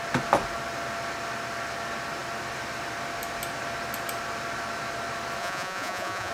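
Steady whir of a Mac Pro tower's cooling fans running, with a constant whine. Two or three short knocks about half a second in.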